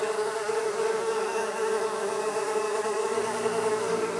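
Flies buzzing as a swarm: a steady, slightly wavering buzz.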